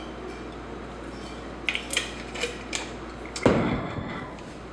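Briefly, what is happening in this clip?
Glassware and crockery clinking as things are handled in a kitchen cupboard: a scatter of light clinks and taps, some ringing briefly.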